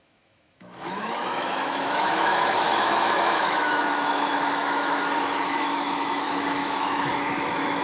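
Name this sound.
hand vacuum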